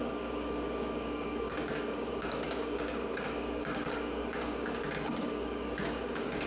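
Keystrokes on a computer keyboard typing a DOS copy command: a run of irregular clicks starting about one and a half seconds in, over a steady machine hum.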